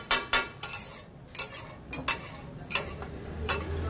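Two steel spatulas clanging and scraping on a large flat iron tawa as chicken fries on it. Three quick clangs at the start, then single strikes every half second or so, over a steady sizzle.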